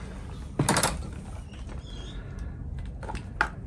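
Handling noises of a plastic-bodied hedge trimmer and a clip-on spark checker: a short clatter about a second in as the trimmer is set down on brick pavers, then a few light clicks near the end.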